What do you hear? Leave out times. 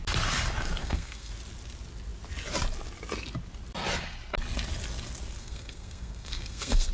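Very wet whole-wheat ciabatta dough being stretched and folded by hand in a plastic tub: sticky tearing and squelching with irregular soft thunks as the dough flops back down.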